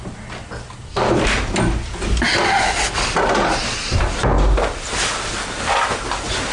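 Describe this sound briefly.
A door opening and banging, with a run of knocks and thumps.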